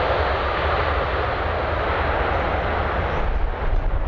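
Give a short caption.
British Airways Boeing 777 jet engines passing close on final approach: a loud, steady jet roar with a thin whine slowly falling in pitch.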